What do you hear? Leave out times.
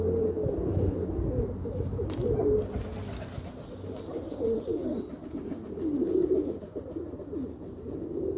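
Domestic pigeons cooing almost without pause, their low rolling coos overlapping one another.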